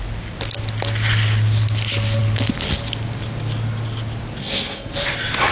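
Light metallic clicks and knocks, then a soft scraping, as the motor and crankcase assembly of a cut-open Copeland compressor is lifted out of its shell and set down. A steady low hum runs under the first half and stops abruptly.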